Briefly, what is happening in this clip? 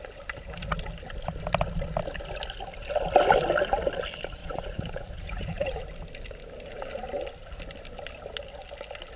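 Underwater sound heard through a camera's waterproof housing during snorkeling: muffled rushing and sloshing of water with scattered clicks and crackles.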